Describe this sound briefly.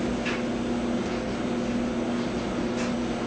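Clothes dryer running with a steady hum, with a few faint ticks scattered through it.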